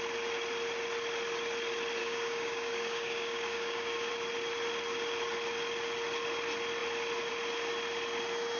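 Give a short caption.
A few knocks and clicks as the plastic dust shroud is fitted onto the drill press.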